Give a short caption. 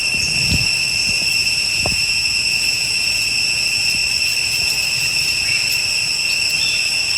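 Steady high-pitched drone of insects, unbroken throughout, with a few soft low thumps.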